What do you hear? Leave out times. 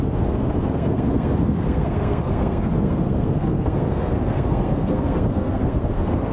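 Steady low rumble of wind buffeting the microphone of a GoPro action camera on a moving car, mixed with road noise.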